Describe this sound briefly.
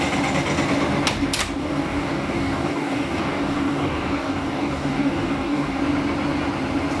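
Caterpillar 330D L excavator's C9 six-cylinder diesel engine running steadily while working.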